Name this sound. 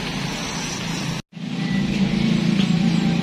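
motor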